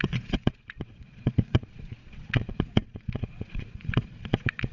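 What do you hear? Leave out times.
Mountain bike ridden over bumpy ground, picked up by a camera on its handlebars: many irregular sharp knocks and rattles from the bike over a steady rumble of tyres and wind.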